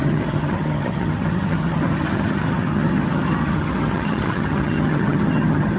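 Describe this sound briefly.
Rice combine harvester's diesel engine and threshing machinery running steadily under load.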